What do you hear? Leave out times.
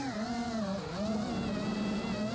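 FPV racing quadcopter's four brushless motors and propellers whining, heard from the onboard camera. The pitch rises and falls again and again with the throttle.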